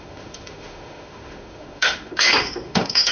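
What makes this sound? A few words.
angle grinder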